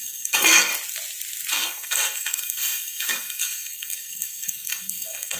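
Onion rava dosa sizzling faintly on a hot cast-iron tawa. There is one sharp knock about a second in, then a few short scrapes of the spatula against the pan.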